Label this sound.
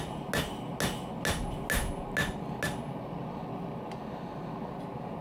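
hammer and anvil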